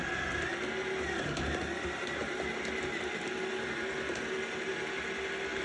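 Yonanas 902 soft-serve maker's motor running steadily with a constant hum as frozen fruit is pressed down its chute with the plunger and churned into soft serve, with a few sharp clicks.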